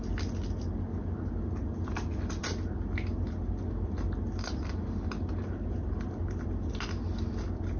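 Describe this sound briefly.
Close-miked chewing of chicken biryani.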